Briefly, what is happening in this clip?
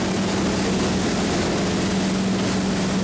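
Motorboat engine running steadily at speed, a constant hum under loud wind buffeting the microphone and water rushing from the wake.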